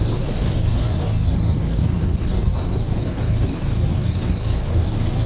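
Passenger ferry under way: its engine running with a steady low drone, and the wake water churning behind it, with wind buffeting the microphone.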